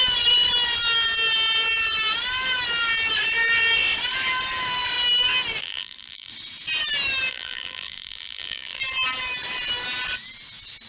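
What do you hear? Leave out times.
Angle grinder cutting along the edge of a bent sheet-metal part.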